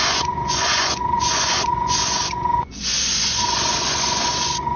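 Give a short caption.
Airbrush spraying thinned clear lacquer, a hiss of air and paint.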